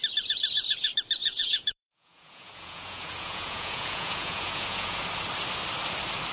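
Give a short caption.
Background recording of dense, rapid bird chirping, broken by abrupt cuts.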